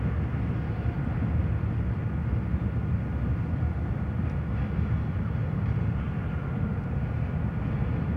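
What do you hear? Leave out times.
Steady low rumble of freight trains moving through a rail junction, heard from a distance.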